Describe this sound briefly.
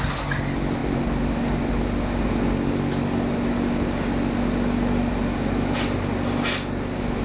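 Single-cylinder flathead Briggs & Stratton 5 hp engine running at a steady speed, with a few short metallic clinks from tools at intervals.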